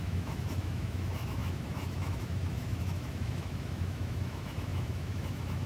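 HB graphite pencil sketching on paper: light, irregular scratching strokes coming in small flurries, over a faint steady low hum.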